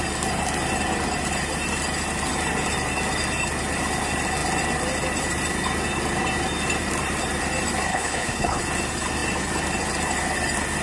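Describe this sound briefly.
Borewell drilling rig running steadily while drilling: a continuous, even mechanical din with a few constant tones, as water and air blow out of the borehole around the drill pipe.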